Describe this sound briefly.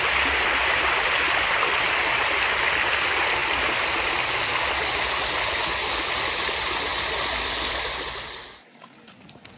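Park fountain's water jet splashing down onto its basin.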